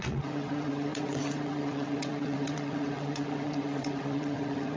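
Hair flat iron clicking shut on strands of hair, several separate sharp clicks about a second apart, over a steady low hum.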